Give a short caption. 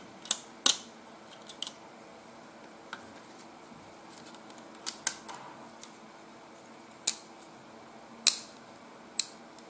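Hands fitting rubber bands around a small bolted frame.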